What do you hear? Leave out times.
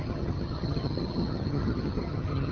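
Tram running along the street with a steady low rumble and a faint high whine.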